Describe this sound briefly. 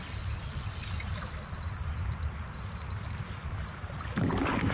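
Water splashing in a shallow river.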